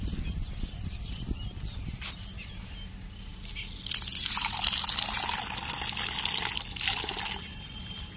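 Liquid being poured, an even hissing splash that starts abruptly about three and a half seconds in and stops about three and a half seconds later.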